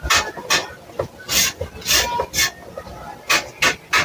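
Irregular sharp clicks and knocks of hard plastic being handled, with a few short scraping rubs, as the plastic base of a blender is fitted and closed up.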